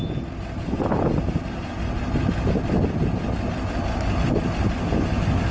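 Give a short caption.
International school bus engine idling with a steady low rumble while the bus stands stopped at the crossing.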